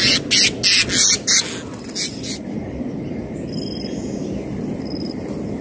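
Blue-crowned hanging parrot (serindit) giving a run of short, harsh screeches, about five in the first second and a half, followed by a few faint, thin high calls.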